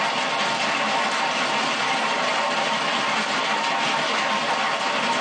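Mustang 2076 turbo skid steer's diesel engine running under load while its Simex T600 cutting drum grinds a trench through concrete. The mix of engine and cutting noise is loud and steady, with no breaks.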